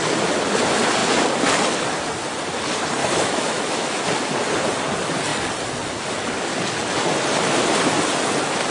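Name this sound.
sea waves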